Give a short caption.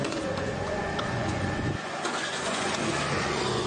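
A motor vehicle's engine running steadily as it moves along a road.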